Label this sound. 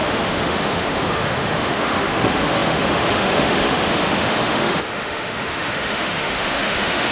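ocean waves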